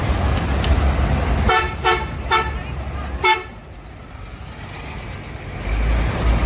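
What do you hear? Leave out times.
Vintage city buses driving past in traffic, engines rumbling.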